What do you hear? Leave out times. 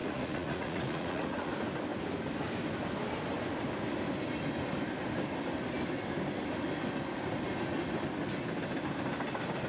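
A long freight train of boxcars, lumber-loaded centerbeam flatcars and tank cars rolling steadily past close by. Its wheels give a continuous loud rumble and clatter over the rails, with scattered sharp clicks.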